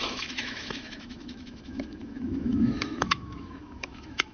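Footsteps on thin snow and leaf litter, with scattered light clicks and scrapes.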